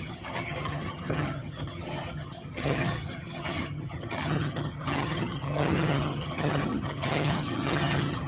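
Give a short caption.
GE U20C diesel-electric locomotive running along the line, heard from its outside walkway: a steady low engine drone mixed with rail and running-gear clatter, swelling and fading unevenly with wind buffeting the microphone.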